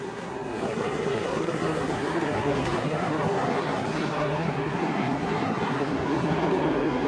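City street traffic: a steady wash of passing cars with engine hum, fading in over the first second.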